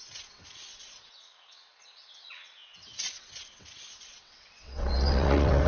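Small metal chain clinking and jingling in two short bursts as it is handled. About four and a half seconds in, a louder steady sound with a low hum starts.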